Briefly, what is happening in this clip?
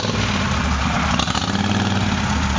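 A 24 hp Honda V-twin engine, converted into an EZGO ST 480 golf cart, running through a custom exhaust on its first run.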